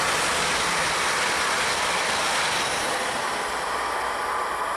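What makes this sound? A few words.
electric train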